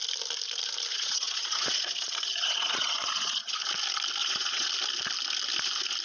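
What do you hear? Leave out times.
Cookware clinking, knocking and scraping.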